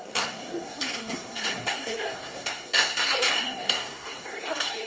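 Dishes and cutlery clinking and clattering at a kitchen sink, in a quick run of sharp, ringing knocks.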